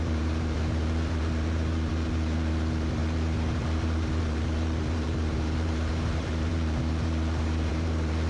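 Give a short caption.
Cessna 172's piston engine and propeller running steadily in cruise-like flight. There is an even low drone with an airflow rush over it, and the pitch and level do not change.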